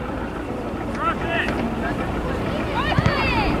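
Distant voices shouting on a soccer field: two short calls about a second in and a longer one near the end, over a low wind rumble on the microphone.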